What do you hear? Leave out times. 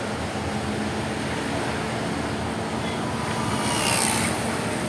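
Steady road noise of a vehicle driving through city traffic, heard from inside with the window open, with faint horns now and then.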